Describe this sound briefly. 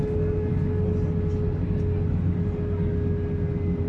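Cabin noise of an Airbus A320 taxiing: a steady low engine rumble at taxi power with a single held whining tone over it.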